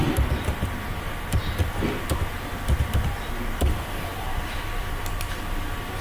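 Typing on a computer keyboard: a run of irregular key clicks, with one louder click about three and a half seconds in.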